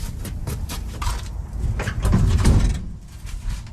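Knocks, clanks and scraping of someone moving about under the van beside a dropped transmission and its jack, with a low rumble loudest about two and a half seconds in.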